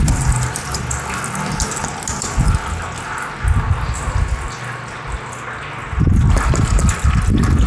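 Old coolant pouring and splashing from a SYM TL500 scooter's radiator drain into a metal drain pan. It turns loud about two-thirds of the way in, after a stretch of faint handling clicks while the radiator cap is taken off.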